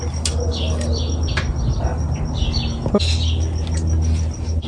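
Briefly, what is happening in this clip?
Birds chirping over a low outdoor hum.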